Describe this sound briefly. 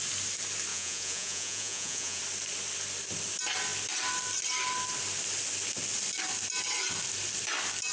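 Sliced onions frying and sizzling steadily in a frying pan.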